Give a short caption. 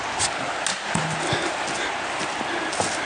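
Footsteps on a forest trail over a steady hiss.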